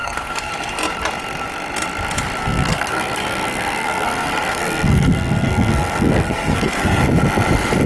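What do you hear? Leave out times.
A 1971 Sachs Görike moped converted to a 1 kW electric motor, riding along with a steady high whine from its electric drive.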